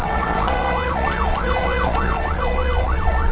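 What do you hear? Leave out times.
Fire engine siren sounding continuously in repeating stepped tones, heard from inside the truck's cab, over the steady low rumble of the truck's engine and tyres on the road.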